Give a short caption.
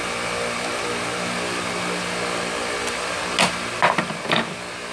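Cordless screwdriver and its flexible shaft extension being handled.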